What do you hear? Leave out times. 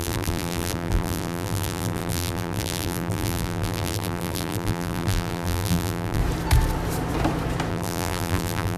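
Plastic cling film crinkling as it is wrapped around pastry dough and the dough is pressed flat through it by hand.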